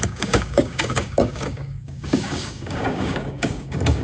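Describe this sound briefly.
Irregular clicks, taps and rustling as hands work a light wire through a drilled hole in a plastic kayak hull, the wire and fingers knocking against the hull.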